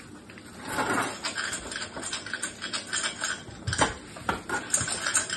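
Dog nosing at a metal muffin-tin puzzle whose compartments are covered with toys and paper: irregular clicks, knocks and scrapes of the tin and its covers against the tile floor, starting about a second in, with the sharpest knock about 4 s in.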